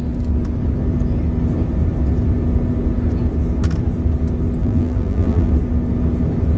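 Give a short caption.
Steady cabin noise of an Airbus A320 in flight: jet engine and airflow noise, low and even.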